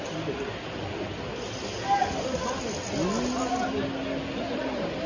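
Heavy rain hissing steadily, with scattered voices of spectators in the stand; about two and a half seconds in, one voice holds a long call for nearly two seconds.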